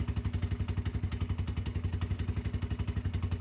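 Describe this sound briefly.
Polaris Outlaw 90 quad's small single-cylinder engine idling steadily, with an even low putter.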